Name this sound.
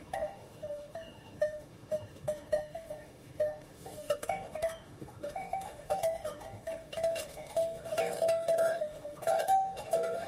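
sheep bells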